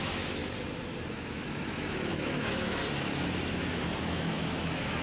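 Street traffic: motor vehicles passing with engine and tyre noise, one swelling past about two and a half seconds in and another near the end.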